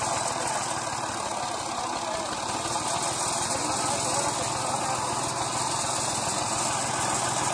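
Massey Ferguson tractor's diesel engine idling steadily.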